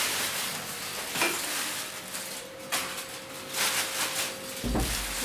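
Chicken frying in oil in a wok, a steady crackling sizzle, with a heavy thud about four and a half seconds in.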